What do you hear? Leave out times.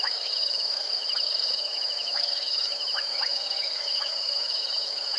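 Night chorus of insects.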